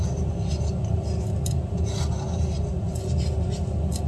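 Salt being tipped from a small glass jar into dry flour in a plastic food-processor bowl: a faint grainy, scratchy trickle with a few small ticks, over a steady low hum.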